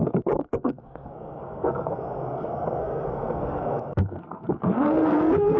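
Onboard sound of a Streamline RC Thrasher jet boat. A few sharp knocks come as the hull is handled, then rushing water builds as the boat goes in. From about four and a half seconds in, the electric jet drive whines, rising in pitch as it spools up.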